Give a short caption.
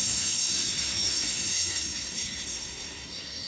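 Freight cars rolling slowly through a curve: a steady rumble of steel wheels on rail, with high-pitched wheel flange squeal coming and going, and a few clicks from rail joints.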